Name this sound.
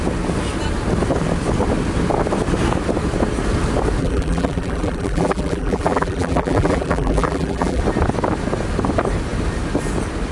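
vehicle horn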